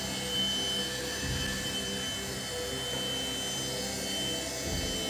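AGARO cordless handheld car vacuum cleaner running steadily: a rushing airflow with a high, even motor whine, as its nozzle is worked over a leather car seat. Two low thumps come about one and a half and four and a half seconds in.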